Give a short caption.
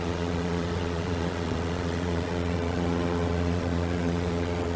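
Sport Cub light aircraft's piston engine and propeller droning steadily in cruise flight, heard inside the cockpit.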